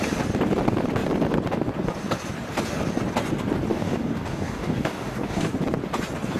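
Narrow-gauge train cars rolling along the track: a steady rumble and rattle of wheels on rail, with scattered clicks and knocks throughout.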